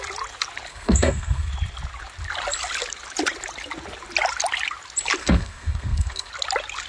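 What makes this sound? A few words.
kayak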